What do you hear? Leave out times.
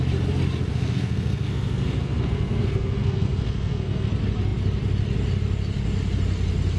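A procession of railroad speeders, small motorized track cars, running along the rails as they pass one after another, their small engines droning steadily.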